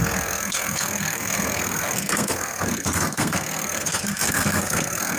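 Bicycle chain running through a newly adjusted rear derailleur and 7-speed freewheel as the rear wheel spins, with a low knock just after the start and irregular clicking and ticking throughout; the gears are now shifting easily.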